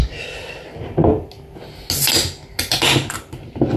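An aluminium beer can's ring-pull being opened under a cloth: rustling cloth and several sharp clicks, with two short hissing cracks in the second half as the gas escapes. The can is covered in case it foams over like the last one.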